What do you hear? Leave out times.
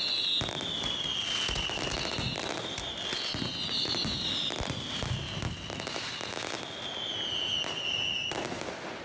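Pirotecnia Ferrández aerial fireworks display: a dense run of shell bursts and bangs.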